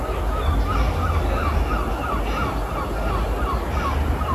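A bird calling over and over, short pitched notes about three a second, over a steady low rumble.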